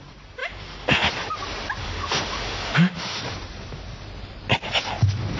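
A dog whimpering and giving short yips, among a few brief noisy sounds, with a sharp knock about four and a half seconds in.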